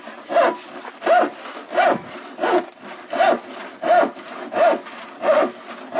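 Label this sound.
handsaw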